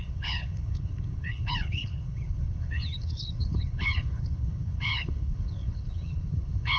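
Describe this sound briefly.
Wading birds calling.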